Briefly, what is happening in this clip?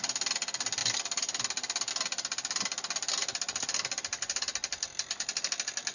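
ATV (four-wheeler) engine running at idle with a fast, even pulse.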